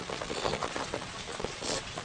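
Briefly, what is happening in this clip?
Steady rain falling and pattering on surfaces around.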